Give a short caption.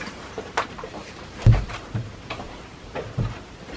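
Scattered light clicks, knocks and low thumps of a person moving about a small room, such as footsteps and the handling of a backpack.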